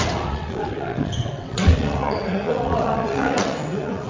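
Badminton rackets hitting a shuttlecock in a rally: three sharp strikes about a second and a half to two seconds apart, with a few short high squeaks between them.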